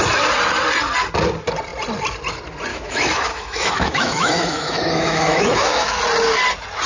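Arrma Kraton 8S RC monster truck driving over skate-park ramps: its brushless motor whines up in rising bursts over tyre scraping and rubbing, with two sharp knocks about a second and a half and three and a half seconds in.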